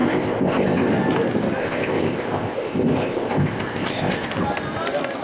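Many footsteps of a group walking on a dirt street, with scattered sharp shoe clicks and scuffs, over the chatter of voices in the crowd.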